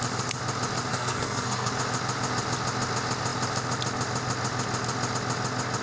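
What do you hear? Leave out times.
PTO-driven wood chipper and the engine powering it, running steadily.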